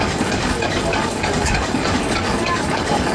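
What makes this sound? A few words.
diesel engine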